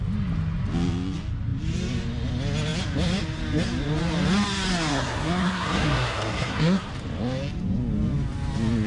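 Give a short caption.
Dirt bike engines revving, their pitch climbing and dropping again and again as riders accelerate and shift through the gears, with several bikes passing in turn.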